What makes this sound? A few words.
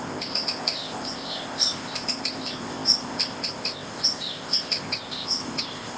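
chirping animal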